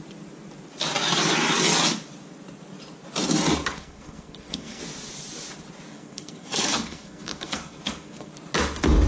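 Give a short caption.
Cardboard box being opened by hand. A box cutter slices through packing tape in two strokes.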